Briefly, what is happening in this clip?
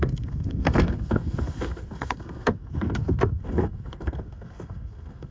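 Rubber latches and plastic body panels of a Polaris RZR side-by-side being handled.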